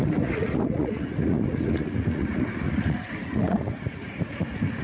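Wind buffeting the microphone of a camera on a moving bicycle: a loud, uneven low rumble.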